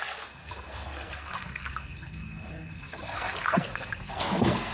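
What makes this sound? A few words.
water splashing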